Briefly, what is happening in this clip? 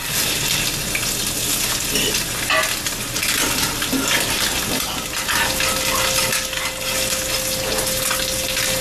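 Eggs sizzling in a cast-iron skillet on a wood cookstove, with a metal utensil scraping and clicking against the pan now and then.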